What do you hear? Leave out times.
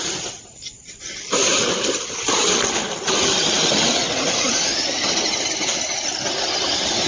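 Radio-controlled 4x4 model trucks driving over gravel: a steady hissing whir of small motors and tyres, with a few faint rising and falling whines and scattered sharp clicks.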